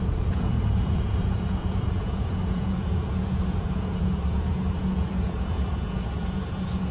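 City bus interior while driving: steady engine and road rumble with a low drone, and a light click or rattle about half a second in.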